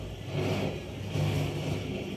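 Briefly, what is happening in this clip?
Scattered metallic knocks and clinks as a motorcycle crankshaft assembly and its connecting rod are handled, turned and set against a steel truing stand, over a steady low background hum.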